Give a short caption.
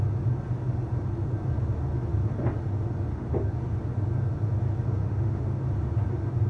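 Arçelik 3886KT heat-pump tumble dryer running, with laundry tumbling in the drum: a steady low hum that keeps an even level throughout.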